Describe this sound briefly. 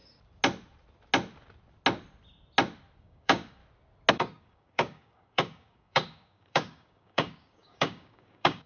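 Handsaw cutting through timber.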